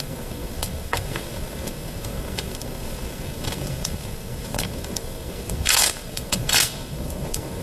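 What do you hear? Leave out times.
Wood campfire crackling with scattered small pops over a steady hiss.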